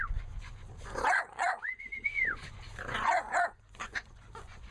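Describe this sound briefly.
American bully puppies panting and scuffling about.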